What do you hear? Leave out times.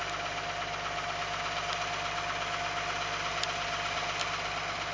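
Steady mechanical hum of a city bus and a streetcar moving slowly at a streetcar loop: a constant whining tone over a low drone, with a few faint clicks.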